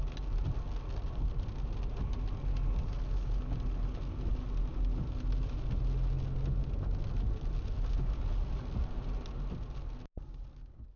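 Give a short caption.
Inside a moving car on a wet road: steady engine and tyre rumble with rain on the car.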